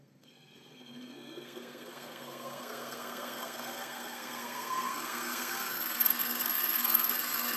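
Central Machinery precision mini lathe's variable-speed motor starting up and spinning up, its whine rising in pitch and growing louder over several seconds. From about five and a half seconds in it runs steadily at speed, with a high-pitched whine on top.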